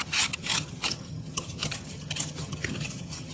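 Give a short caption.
Metal shell and plastic insert of a Neutrik XLR cable connector being handled and pushed together by hand.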